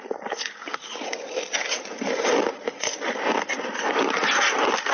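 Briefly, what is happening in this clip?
Close-miked crunching of refrozen ice, chewed in big bites, with a metal spoon scraping and breaking up the ice in a plastic tub. The crackling is dense and nearly continuous.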